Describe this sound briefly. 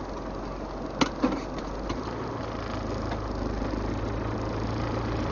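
Land Rover Defender 110's 300Tdi 2.5-litre four-cylinder turbodiesel running steadily, heard inside the cab while the vehicle descends a snowy track.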